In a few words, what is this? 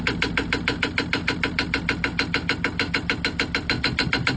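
diesel engine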